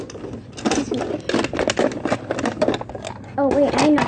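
Hard plastic toys being handled: a rapid, irregular run of clicks and knocks as the pieces are picked up, bumped together and set down.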